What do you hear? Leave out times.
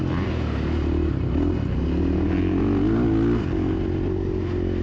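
Motocross dirt bike engines racing.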